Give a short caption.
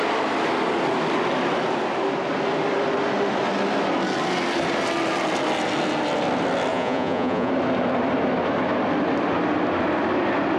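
A pack of race pickup trucks running together, their engines blending into a loud, steady drone, with the engine pitch wavering up and down.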